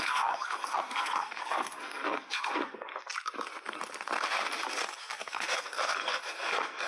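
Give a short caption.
Close-miked crunching and chewing of frozen purple block ice coated in thick milk powder, taken in big bites.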